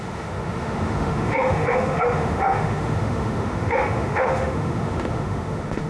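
A dog barking: four short barks in quick succession, then two more a little over a second later, over a steady low background noise.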